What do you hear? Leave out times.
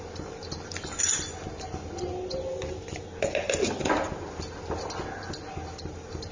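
Thick milk custard being stirred in a steel pan with a silicone spatula.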